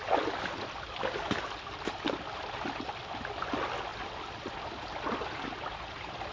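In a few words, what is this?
stream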